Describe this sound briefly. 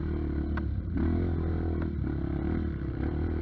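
Honda Tornado trail bike's single-cylinder four-stroke engine running under load, its revs rising and falling as the rider works the throttle. Frequent clatter and knocks as the bike rides over rough, rocky ground.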